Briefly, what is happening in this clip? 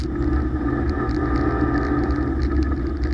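Dirt-track race car's engine heard from inside the cockpit, running hard on a qualifying lap.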